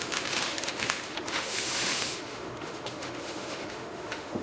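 A folded strip of newspaper rustling as it is handled, with a few light taps and a louder rustle about one and a half seconds in.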